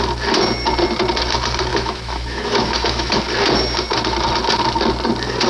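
Manual typewriter being typed fast: a rapid, uneven clatter of key strikes with a few heavier strokes, and two short bell-like rings, about half a second in and near the middle.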